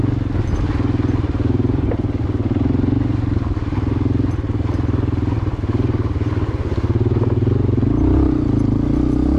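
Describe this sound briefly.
Honda CRF dirt bike's single-cylinder four-stroke engine running at low revs while it is ridden slowly over a stony creek bed, the throttle rising and easing a little as it picks its way.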